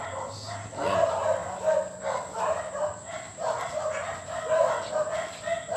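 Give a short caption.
A dog barking over and over in short, quick barks, with only brief pauses.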